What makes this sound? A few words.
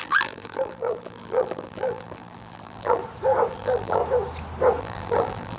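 dog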